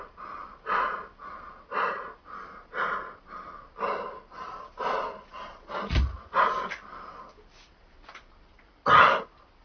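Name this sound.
breathing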